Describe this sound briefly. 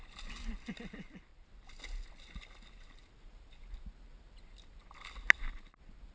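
Water splashing as a barramundi thrashes at the surface beside the boat.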